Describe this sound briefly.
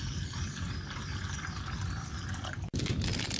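Birds chirping over a steady low rumble.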